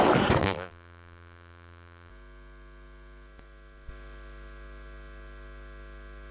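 About a second of loud, noisy bustle of people moving about, which cuts off abruptly. After it comes a faint, steady electrical mains hum, with a faint click partway through and a small bump after which the hum is slightly louder.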